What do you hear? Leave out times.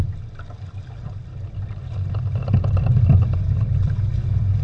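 Prindle 16 catamaran under sail: water rushing and splashing along the hulls, with wind buffeting the microphone as a low rumble.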